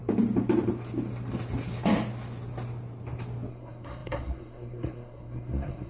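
Small clicks and taps of a kitchen knife slicing hard-boiled eggs held in the hand over a plastic mixing bowl, with one sharper knock a little over one and a half seconds in, over a steady low hum.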